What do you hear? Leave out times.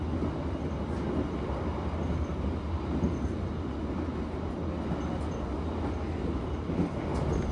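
Ride noise of a moving passenger train heard inside the coach: a steady rumble with scattered clicks from the wheels on the rails.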